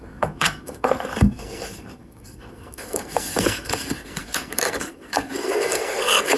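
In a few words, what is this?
cardboard box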